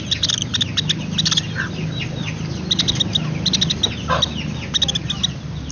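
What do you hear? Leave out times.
Pelatuk beras woodpecker (freckle-breasted woodpecker) calling: repeated quick series of short, sharp, high-pitched notes.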